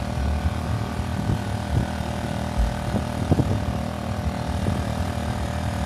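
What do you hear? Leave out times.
Horizontal single-cylinder diesel engine of a homemade mini cargo tractor running steadily as the loaded vehicle drives along, with a low, even chugging.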